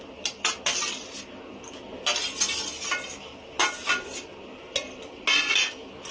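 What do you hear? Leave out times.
Metal spoon scraping and clinking against a steel plate and a steel box while raw prawns are scooped from one into the other: a string of sharp clinks with a few longer scrapes.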